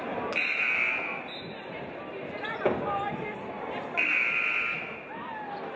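Gymnasium scoreboard buzzer sounding twice, each blast just under a second long, about three and a half seconds apart, over crowd chatter, with a single sharp thud about two and a half seconds in.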